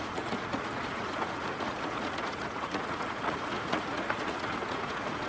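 Steady rain falling: an even, soft hiss scattered with many small drop ticks.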